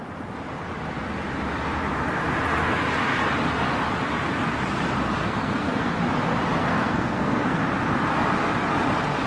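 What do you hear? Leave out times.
Road traffic noise.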